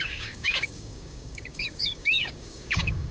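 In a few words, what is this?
starling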